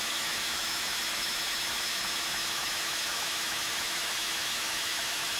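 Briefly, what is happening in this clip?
RIDGID 18V cordless compact band saw cutting through quarter-inch steel angle iron. It makes a steady hiss of the blade on the metal, with a constant low tone from the saw running at an even speed.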